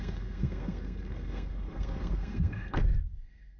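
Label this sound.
car door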